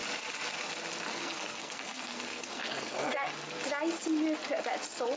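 Salmon fillet frying in hot oil in a pan: a steady sizzle, with speech over it in the second half.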